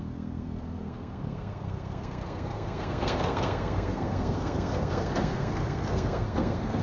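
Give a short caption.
Street traffic of motorcycles and scooters running and passing close by, a steady engine hum throughout.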